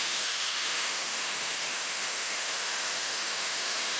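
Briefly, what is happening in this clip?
GWR 'Hall' class 4-6-0 steam locomotive No 4953 starting away with its cylinder drain cocks open.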